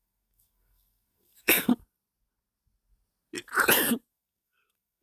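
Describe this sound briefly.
A person's sneezing fit.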